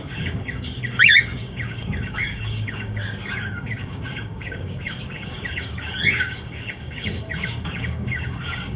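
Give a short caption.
Cockatiels squawking: a handful of loud, sharp calls over a steady chatter of many small chirps.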